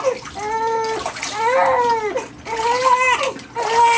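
Newborn baby crying in short repeated wails, about one a second, while water splashes in a steel basin as its hair is rinsed.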